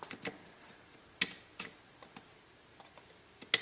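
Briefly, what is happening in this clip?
Plastic retaining tabs clicking and snapping as a Volkswagen Jetta's master power window switch pack is pried out of its plastic bezel with a flat blade screwdriver. The clicks are sharp and come singly at irregular intervals, with light scraping of the tool on plastic between them.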